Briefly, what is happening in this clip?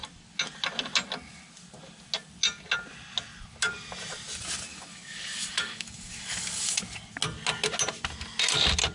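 Hand tools clicking and clinking on metal as the variable-speed pulley's cylinder is threaded in on a combine.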